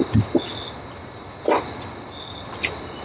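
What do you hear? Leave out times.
Insects chirping in a steady high buzz.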